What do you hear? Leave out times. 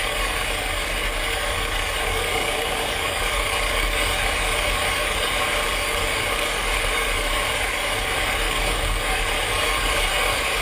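Yamaha Ténéré motorcycle engine running steadily at cruising speed, mixed with wind rushing over a helmet-mounted camera.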